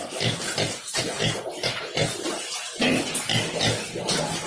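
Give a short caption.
Yorkshire pigs grunting: many short, irregular grunts in quick succession, with a few louder ones standing out.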